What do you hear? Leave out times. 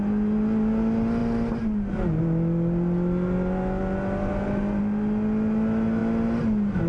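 Lotus Elise Cup R S3 racing car's engine heard from inside the cockpit under hard acceleration, pitch climbing and dropping sharply at four upshifts.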